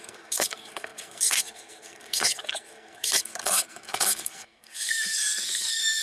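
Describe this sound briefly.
A few sharp knocks.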